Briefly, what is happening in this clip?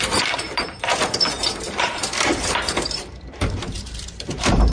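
A bunch of keys jangling and clicking as a key is worked in a door lock beneath a metal lever handle.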